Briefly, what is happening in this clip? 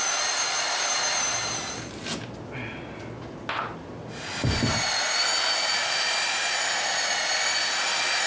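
Electric rotary polisher-sander sanding a cast iron skillet. A few light handling clicks come first.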